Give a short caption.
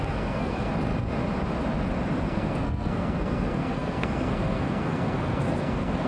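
Steady, loud rushing noise of an Airbus A320-214 jet airliner with CFM56 engines, landing and rolling out.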